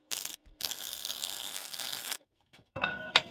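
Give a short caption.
MIG welder arc crackling on steel square tube.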